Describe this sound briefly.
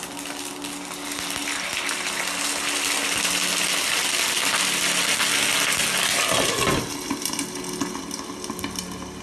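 Gyoza frying in oil in a nonstick pan, sizzling steadily, with light clicks of chopsticks against the pan.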